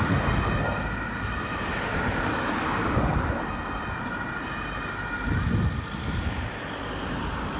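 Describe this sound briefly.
Ambulance two-tone siren sounding in alternating high and low notes over engine and traffic noise.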